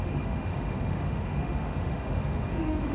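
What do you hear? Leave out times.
Diesel freight locomotive idling in a rail yard.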